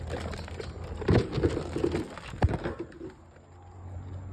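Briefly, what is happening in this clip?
Dry dog kibble pouring and rattling, broken by several sharp metal clanks from wire dog crates and bowls.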